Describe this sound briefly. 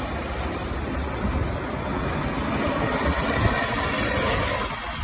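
A 125 cc motorcycle's engine running steadily at low speed as it is ridden slowly.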